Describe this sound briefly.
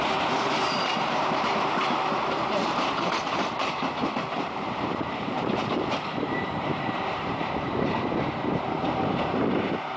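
Renfe regional multiple unit passing close by, its wheels clacking over rail joints and points with faint high wheel squeal at times.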